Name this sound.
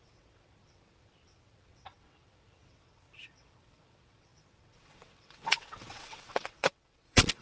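gun handling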